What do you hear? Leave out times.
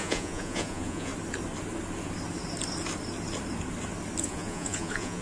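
A person eating rice and chicken curry by hand: chewing and wet mouth smacks, with fingers squishing the rice. Short irregular clicks are scattered through it.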